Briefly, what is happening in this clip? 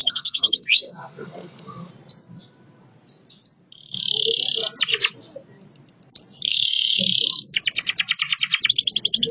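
Domestic canary singing: phrases of fast rolling trills and runs of sliding whistled notes, with short pauses between phrases.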